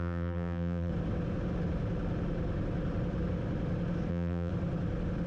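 Yamaha R1's inline-four engine idling steadily, heard close up from a bike-mounted camera.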